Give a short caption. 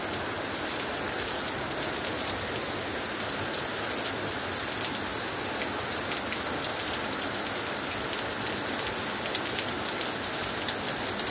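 Steady rain falling on a lawn and splashing on a wet patio.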